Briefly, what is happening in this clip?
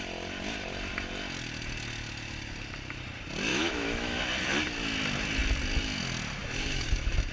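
Yamaha SR500's single-cylinder four-stroke engine being ridden hard, the revs climbing and dropping back again and again through the gears. Short knocks and rattles come through between the rev sweeps.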